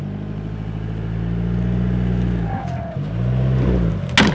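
Jeep Wrangler engine running low and slow as it backs onto a wooden pallet, rising and falling in pitch once. Near the end, one loud sharp crack as the pallet's wood gives way under the wheel.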